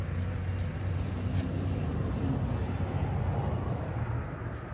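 Plastic bag rustling and crinkling as tacos are taken out of a plastic-lined, cloth-wrapped basket, over a steady low rumble.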